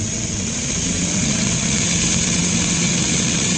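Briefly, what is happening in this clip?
Lindner transporter's diesel engine running steadily at working revs, driving the lobe pump that feeds the slurry tank's jet.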